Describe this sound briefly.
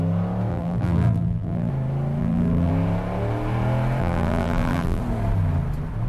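Turbocharged 363 cubic-inch small-block Ford V8 in a 1970 F100 pickup pulling hard under acceleration, heard from inside the cab. Its pitch climbs.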